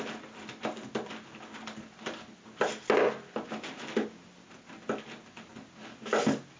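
Felt-tip markers clicking and rattling against each other in a packed cup as a hand rummages through them and pulls some out, with louder clacks a little past the middle and near the end.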